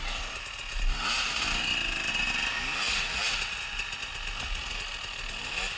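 Enduro dirt bike engines running, with revs rising and falling as a bike climbs the trail.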